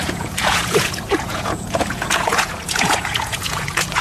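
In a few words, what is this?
water splashing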